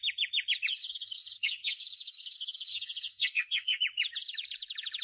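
Birds chirping and twittering: a fast, unbroken run of high chirps, each sliding down in pitch, about eight a second, starting a moment in.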